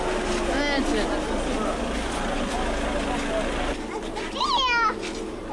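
Two short, high-pitched voiced cries, one about half a second in and a louder one about four and a half seconds in, over a steady murmur of voices from people walking in the street.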